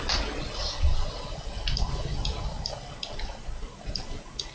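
Computer mouse and keyboard clicks, about eight short clicks spread out, with a low thump about two seconds in.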